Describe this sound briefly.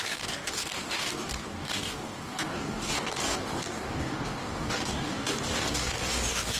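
Cleaver chopping grilled chicken on a thick wooden chopping block.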